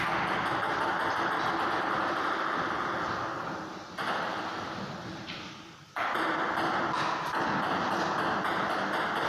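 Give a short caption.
Table tennis rallies: the celluloid ball clicking sharply off the paddles and the table, each click with an echo from the hard-walled room.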